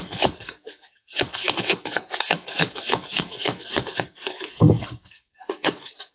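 Tarot cards being shuffled by hand: a quick run of crisp card flicks, several a second, with a short pause about a second in and one louder thump near the end.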